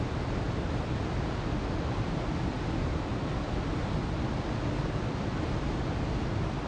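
Small waterfalls pouring into a rock pool: a steady rush of falling and churning water.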